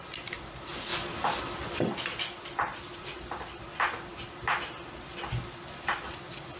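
Irregular light clicks and taps, one or two a second, with a sharper knock about two seconds in: scissors and hands working ribbon into bows. A faint steady hum runs underneath.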